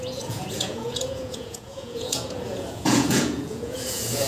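Light clicks and taps of small parts and tools being handled, with a sharp click about two seconds in and a louder knock a second later.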